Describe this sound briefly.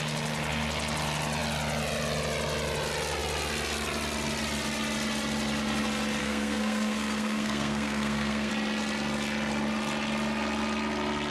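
Bell 47 helicopter flying low overhead, its piston engine and rotor giving a loud, steady drone with a low hum.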